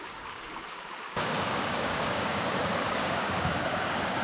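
Shallow moorland stream running over stones. About one and a half seconds in, it switches abruptly to the louder, steady rush of water tumbling over small rocky cascades.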